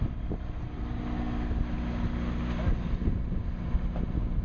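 Boat engine running steadily at low speed, a low rumble with a steady hum, with wind buffeting the microphone.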